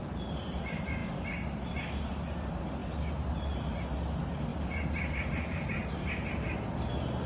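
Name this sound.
bird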